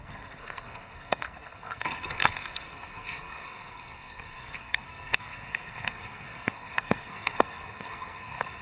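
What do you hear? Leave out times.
Steady rushing hiss of water and spray streaming past the hulls of a Nacra 580 sailing catamaran at speed.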